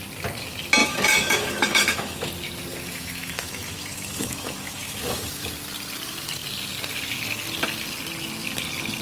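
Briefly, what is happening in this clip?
Slab of raw rib meat searing in hot oil in a frying pan, a steady sizzle throughout.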